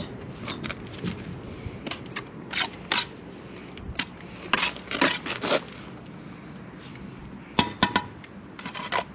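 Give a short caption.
Steel trowel knocking, tapping and scraping on bricks and mortar while laying a brick wall: sharp clicks and knocks in irregular bursts.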